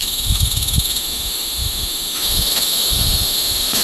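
Insects trilling steadily at a high pitch, over irregular low rumbling thumps.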